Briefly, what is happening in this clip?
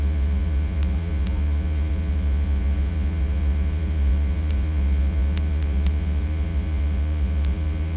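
Steady electrical mains hum with a stack of overtones, dotted with a few faint clicks.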